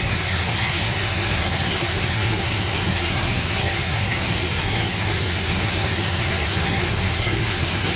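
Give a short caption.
Band sawmill running steadily, its band blade sawing lengthwise through a thick old teak log on the carriage. The machine's hum and the cutting hiss hold even throughout.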